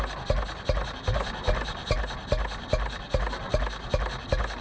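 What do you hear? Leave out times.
A 1927 Reilstad single-cylinder engine running steadily at slow speed.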